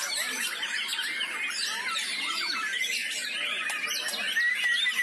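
Many caged songbirds singing at once, a dense overlapping mix of chirps, whistles and trills. About four and a half seconds in, one bird starts a fast, even trill on a single high note.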